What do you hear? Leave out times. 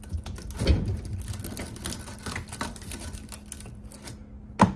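Copper winding wire being pried and pulled out of an electric motor's steel stator: irregular metallic clicks, scraping and jangling of loose wire against the steel core and tools.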